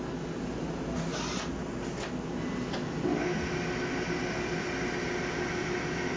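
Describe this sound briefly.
Hardinge CHNC4-16C CNC chucker running its demonstration program.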